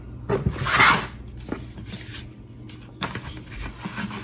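Paper rustling as a stiff paper envelope is slid off a cardboard gift box, with a louder swish about a second in and softer rustling near the end.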